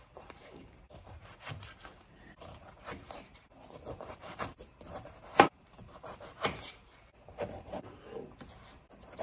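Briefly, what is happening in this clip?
Kitchen knife cutting through a pomelo's thick rind and knocking on a flexible cutting board, with irregular knocks and scrapes.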